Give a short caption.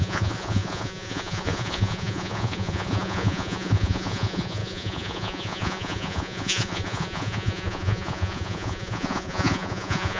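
Bicycle rolling downhill over a rough, patched asphalt lane.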